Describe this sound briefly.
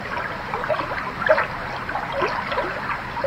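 A shallow creek running over a stony bed in a faint, steady babble, dotted with many small irregular plinks and splashes.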